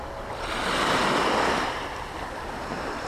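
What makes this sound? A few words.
waves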